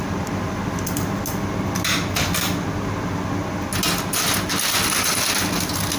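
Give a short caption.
Thin metal LED backlight strips clicking and clattering against each other as a bundle of them is handled.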